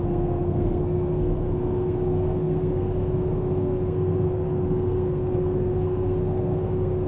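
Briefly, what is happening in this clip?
Peterbilt 337 medium-duty tow truck's diesel engine and road noise heard inside the cab while driving at a steady pace.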